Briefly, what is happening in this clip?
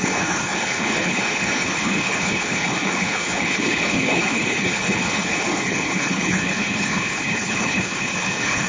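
Servo-driven film slitting and rewinding machine running at speed, a steady whine over a hiss from the rollers and travelling film web.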